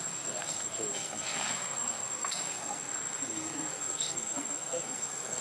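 Steady high-pitched insect drone from the surrounding forest, one unbroken tone, with a sharp click about two and a half seconds in and another near the end.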